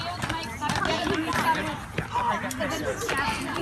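Padded practice weapons knocking against shields and each other in a scatter of sharp hits, the loudest about a second in and just before the end, over children's voices calling out across the field.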